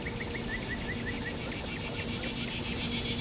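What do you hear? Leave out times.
Insect trilling.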